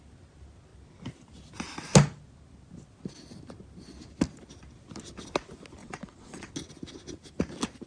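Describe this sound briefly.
Scattered knocks, clicks and rustles of a camera being handled and turned around.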